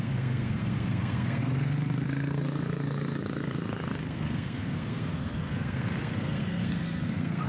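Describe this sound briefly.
Many small motor scooters running together in slow, dense traffic.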